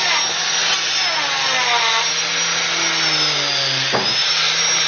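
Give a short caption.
Electric angle grinder fitted with a sanding pad, running steadily while sanding a wooden door panel. Its high whine sags and recovers in pitch several times as the pad is worked against the wood.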